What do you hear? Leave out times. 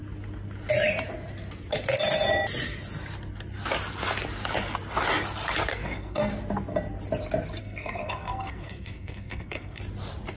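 Clinks and taps of a drink can, a glass bottle and a wine glass being handled on a countertop, with a little liquid sound.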